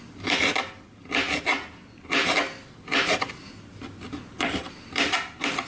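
A knife cutting pickled jalapeño slices into small pieces on a plastic cutting board: a series of about seven short cutting strokes, a little under one a second.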